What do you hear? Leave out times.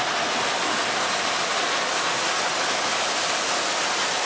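O gauge three-rail model passenger trains running past on the track, their wheels and motors making a steady rolling noise with a faint hum.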